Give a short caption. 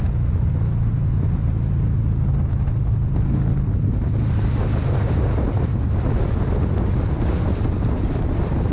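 Cruiser motorcycle engine running at highway speed, with wind rushing over the microphone.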